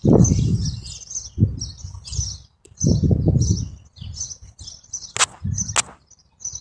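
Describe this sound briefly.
Small birds chirping in quick, continuous short calls, over intermittent low rumbles.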